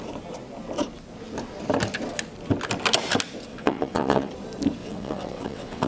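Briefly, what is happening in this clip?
Hand-squeezed staple gun firing staples through linen canvas into a wooden stretcher bar.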